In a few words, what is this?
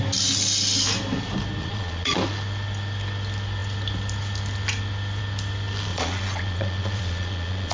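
sponge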